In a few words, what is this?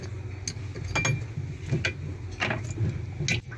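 washing machine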